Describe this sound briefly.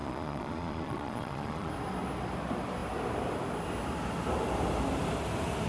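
Kawasaki–CRRC Qingdao Sifang CT251 metro train pulling into an underground station, heard through the platform screen doors. A rumble builds.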